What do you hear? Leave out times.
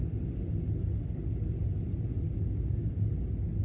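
Jet airliner cabin noise during descent: a steady low rumble of engines and airflow, heard from a window seat inside the cabin.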